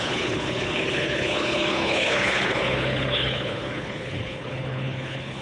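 Motor vehicle engine running in passing street traffic: a steady low drone with slowly shifting pitch over constant traffic noise.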